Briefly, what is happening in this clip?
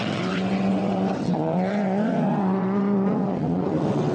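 Several autocross race cars at full throttle on a dirt track. Their engines rev up and drop back again and again with each gear change, with more than one engine heard at once.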